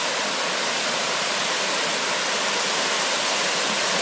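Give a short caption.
The Rifle River, running high with spring meltwater, rushing over rapids: a steady white-water rush that grows slowly louder.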